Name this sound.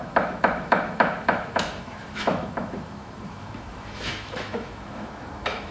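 metal knocking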